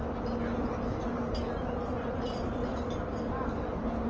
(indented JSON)
{
  "title": "lisbon, doca da santo amaro - restaurants at quai",
  "date": "2010-07-03 14:20:00",
  "description": "tourist restaurants at the marina near river tejo. hum of nearby ponte 25 de abril",
  "latitude": "38.70",
  "longitude": "-9.18",
  "altitude": "13",
  "timezone": "Europe/Lisbon"
}